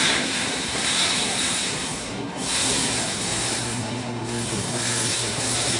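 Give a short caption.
Semi-automatic paper cutting machine's electric motor running: a steady motor hum under an even hiss.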